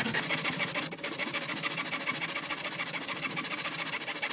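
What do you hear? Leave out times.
Steel hand saw cutting through a steel screw buried in a wooden block: rapid back-and-forth strokes of metal grinding on metal, with a steady high-pitched squeal over the rasp.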